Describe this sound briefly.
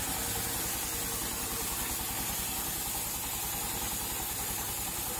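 A stationary engine running steadily, driving a sawmill band saw that is cutting a palm log, with a steady hiss over the engine's running.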